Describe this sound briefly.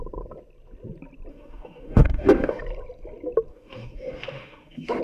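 Muffled underwater gurgling and sloshing heard through an action camera's waterproof case held below the surface of a river pool, broken by sharp knocks.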